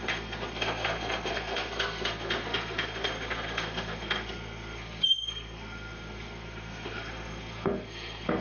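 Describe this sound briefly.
A caique parrot scrunching and tearing a paper tissue with its beak and feet, in two long stretches of fast scratchy rustling.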